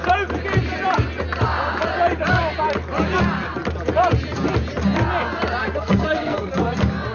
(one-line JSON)
{"title": "15O - Occupy Den Haag, Plein", "date": "2011-10-15 14:00:00", "latitude": "52.08", "longitude": "4.32", "timezone": "Europe/Amsterdam"}